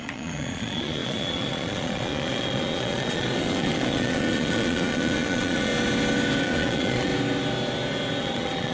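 A keypress click on the CNC control, then the Fadal 914 vertical machining center's spindle spins up about a second in and runs with a steady whir made of several tones. It is loudest in the middle and eases a little near the end.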